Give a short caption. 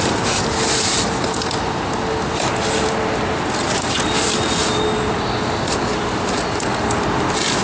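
A cardboard shipping box being opened by hand: packing tape slit and torn, and cardboard flaps scraped and crinkled, in irregular rips, scratches and sharp clicks.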